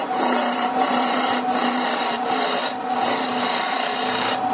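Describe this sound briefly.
Wood lathe spinning a blank glued up from small pieces of wood while a turning tool cuts into it: a continuous scraping hiss of the tool on the wood over a steady hum, broken by short gaps as the tool eases off the cut.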